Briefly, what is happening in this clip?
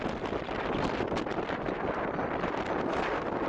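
Strong wind blowing against a phone microphone, loud and continuous, rising and falling in gusts.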